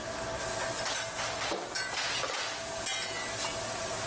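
Stainless-steel saucepan handled on a steel stovetop, giving several sharp metallic knocks and clinks spread over a few seconds, over a steady background hum.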